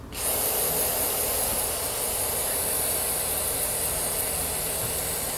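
Aerosol carburetor cleaner spraying in one long steady hiss, starting about half a second in after a short click, rinsing dirt off disassembled carburetor parts.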